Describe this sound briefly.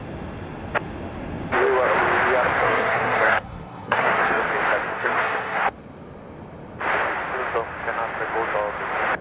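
Four-engine turboprop C-130 Hercules landing on three engines, its number 2 engine shut down.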